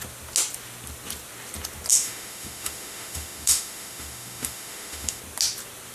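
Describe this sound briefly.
Fingers pressing adhesive dots onto cardstock layers on a cutting mat: short, sharp clicks and taps at uneven intervals, about a dozen in all.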